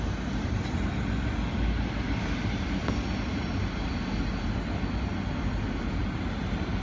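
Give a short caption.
Airliner cabin noise heard from a window seat: a steady low rumble of the engines and rushing air during the approach descent.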